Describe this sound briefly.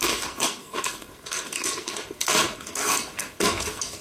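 Plastic courier mailer bag being torn open and handled: irregular crinkling and crackling of the plastic, with sharper tearing bursts.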